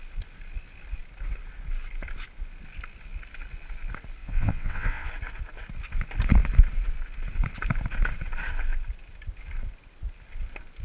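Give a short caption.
Mountain bike riding fast down a rocky trail, heard from a camera mounted on the rider: wind rumbling over the microphone, tyres on loose stones and the bike rattling, with frequent sharp knocks as it hits rocks.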